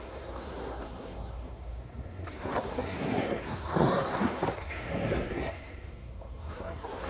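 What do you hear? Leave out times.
Small waves breaking and washing up a sandy beach.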